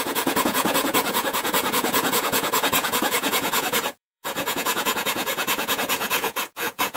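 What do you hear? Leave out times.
Fine-tooth hobby razor saw cutting into a thin wooden bulkhead of a model ship hull with faint, rapid back-and-forth strokes.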